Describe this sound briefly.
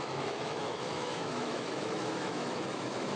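A field of winged sprint cars running together on the dirt oval, their 410 V8 engines blending into a loud, steady din.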